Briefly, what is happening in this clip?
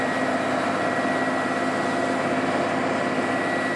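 Hyster container top loader's diesel engine running steadily under test while its mast and spreader are worked.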